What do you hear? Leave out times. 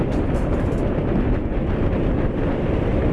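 Hero Xtreme 160R motorcycle cruising steadily at speed: a constant rush of wind on the microphone over the hum of its single-cylinder engine.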